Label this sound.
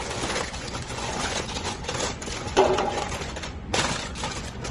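aluminium foil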